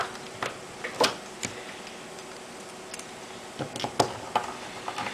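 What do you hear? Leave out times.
Spring-return toggle switches on a small plastic ROV control box being flicked back and forth by hand.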